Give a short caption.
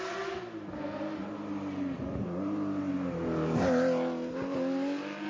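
Rally cars at full speed on a stage, engines revving hard and falling back through repeated gear changes. Two cars pass in turn.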